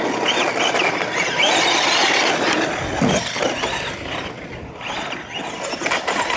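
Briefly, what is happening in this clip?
Radio-controlled model trucks racing over a dirt course.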